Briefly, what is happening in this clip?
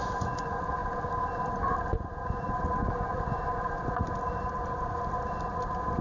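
A steady mechanical hum made of several tones.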